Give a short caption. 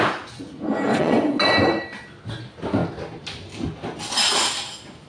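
Kitchen clatter: dishes and utensils knocking and clinking in a string of separate knocks, some ringing briefly.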